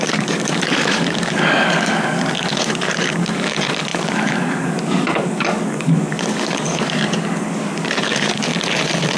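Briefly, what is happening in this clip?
Thin clear plastic bags crinkling as hands open and handle them, with dense irregular crackles and small clicks.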